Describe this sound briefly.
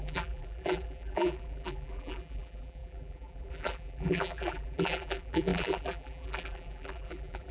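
Hands kneading, squeezing and pressing a ball of glossy clear slime mixed with makeup, giving irregular sharp pops and clicks.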